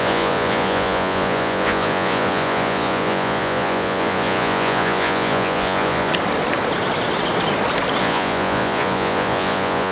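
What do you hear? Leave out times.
River current running over rocks and through riffles: a steady rushing of water with scattered small splashes.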